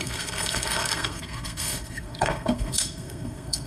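Cardboard knife box and its paper insert rustling as a folding knife is handled and packed away, followed by a knock and a sharp click about half a second apart, then a fainter tick.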